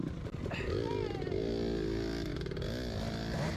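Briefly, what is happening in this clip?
Off-road motorcycle engines revving up and down again and again as dirt bikes pass close by on the trail, over a steady low rumble.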